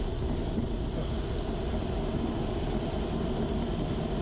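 Steady low wind rumble and rush on the microphone of a camera riding on a bicycle at about 22 mph.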